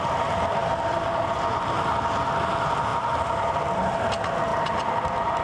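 Toy trains running on three-rail tinplate track: a steady rumbling whir with a high, steady whine from the electric motors, and a few light clicks about three and a half to four and a half seconds in.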